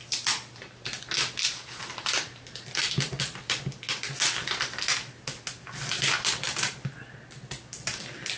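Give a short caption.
Clear plastic adhesive sheet and its peeled-off backing film crinkling and crackling as hands smooth it down over the jigsaw puzzle.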